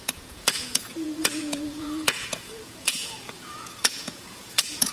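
Batoning: a wooden baton knocks on the spine of a knife, driving it through a small block of wood to split off thin strips. About a dozen sharp wooden knocks come at an uneven pace, several close together near the end.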